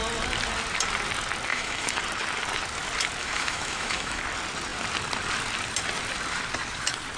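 Bicycle rolling over a rough trail: a steady hiss of tyre noise with scattered sharp clicks, fading out near the end.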